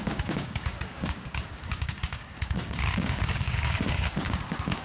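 Fireworks finale: a rapid barrage of aerial shell bursts and crackling, with many overlapping bangs. The barrage grows denser and louder about three seconds in.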